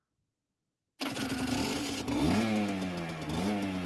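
Aprilia RS 125's unrestricted Rotax 123 two-stroke single-cylinder engine starting suddenly about a second in, then running with two brief revs that rise and fall in pitch.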